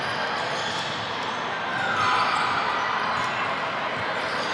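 Basketball being dribbled on a hardwood gym floor during a game, with players' and spectators' voices echoing in the hall; a louder shout about two seconds in.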